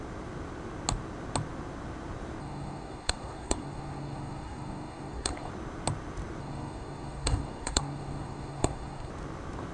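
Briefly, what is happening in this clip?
Irregular single and paired clicks of a computer mouse and keyboard, about twenty over the stretch, over a steady background hiss.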